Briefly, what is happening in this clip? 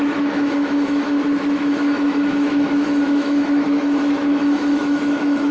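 Jet aircraft engine noise.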